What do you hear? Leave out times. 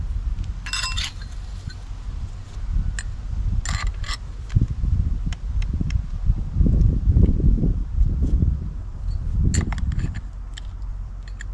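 A few light metallic clinks and clicks as a cutting wheel, its flange and an Allen key are handled and fitted onto a DeWalt cordless cut-off tool's arbor, with the spindle lock held; the tool is not running. A low rumble lies underneath throughout.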